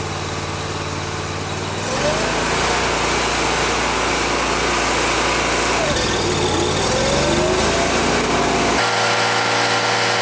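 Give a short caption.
Toro STX-38 stump grinder running hard, its cutter wheel grinding into a tree stump.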